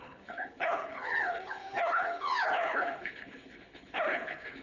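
Bernese mountain dog puppy barking, a string of short barks roughly once a second.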